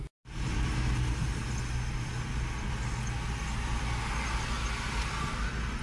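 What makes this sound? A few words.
car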